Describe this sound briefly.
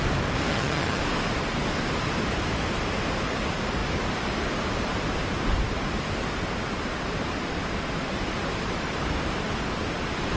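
Ocean surf breaking on rocks below a cliff, a steady rush of waves.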